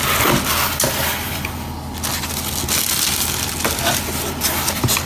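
Tissue paper rustling and crinkling in handfuls as it is pulled back off the contents of a cardboard shipping box, with a sharp crackle just under half a second in and more around the middle.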